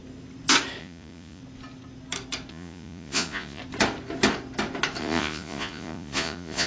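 Metal clicks and knocks as screws are taken out of a hard drive in a steel computer case's drive bay: a single sharp knock about half a second in, then an irregular run of clattering knocks and rattles from about midway on as the loosened drive and screw shift and drop in the bay. A low steady hum runs underneath.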